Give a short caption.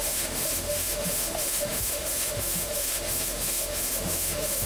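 Live-steam 1:4-scale RhB G 4/5 locomotive model running light with its wheels raised on a test stand.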